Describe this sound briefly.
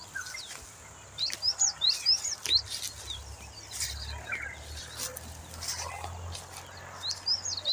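Rural outdoor birdsong: many short chirps and calls from several birds.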